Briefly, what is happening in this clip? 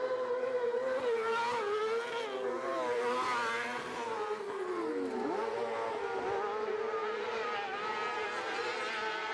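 Autocross buggy engines racing at high revs, several at once, their pitch rising and falling continually through gear changes and corners.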